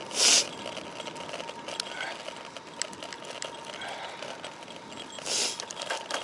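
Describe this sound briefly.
Road bicycle riding on asphalt, heard from a camera mounted on the handlebars: steady tyre and wind noise with a fine rattle and a thin steady whine.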